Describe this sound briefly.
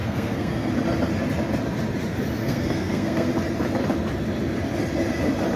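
Freight train of loaded container cars rolling past at steady speed, its wheels rumbling and clicking over the rail joints.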